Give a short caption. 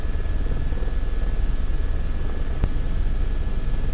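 Airbus E-Fan's two electric ducted fans whining as the plane lines up and takes off.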